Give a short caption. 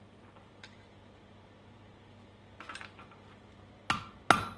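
Forging blows on a top tool driving red-hot angle iron into a grooved bottom tool, sharp ringing metal-on-metal strikes.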